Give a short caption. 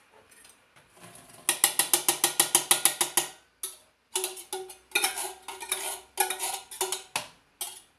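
Tin can of corn knocked and scraped over a blender jar to empty out the last kernels.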